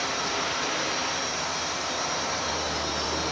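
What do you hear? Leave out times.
Battery-electric Blade SR RC helicopter in flight: a steady, high motor and gear whine over the rush of its spinning wooden rotor blades, holding level throughout.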